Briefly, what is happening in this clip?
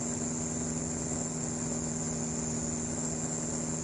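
Van's RV-7 light aircraft's piston engine and propeller droning steadily, heard from inside the cockpit, with a steady high-pitched whine over it.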